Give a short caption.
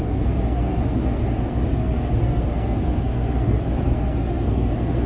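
Steady low machinery drone with a few constant low hums, running unchanged throughout.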